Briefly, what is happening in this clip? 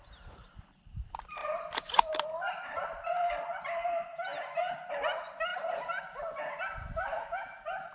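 A pack of rabbit-hunting dogs baying and yelping together while running a rabbit.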